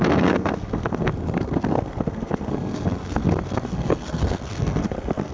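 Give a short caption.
Aprilia Pegaso 650 Strada's single-cylinder engine running as the motorcycle is ridden, mixed with wind noise on the microphone that swells in several short surges.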